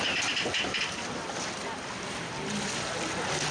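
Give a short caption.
Steady ambient din of an indoor boat ride: indistinct voices over a constant wash of water and machinery noise.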